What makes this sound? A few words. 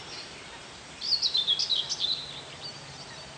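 songbird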